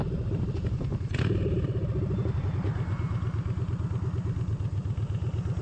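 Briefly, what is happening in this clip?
Motorcycle engine running steadily under way.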